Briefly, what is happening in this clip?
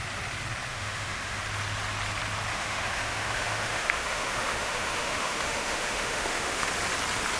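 Many water jets of a fountain splashing down into its pool.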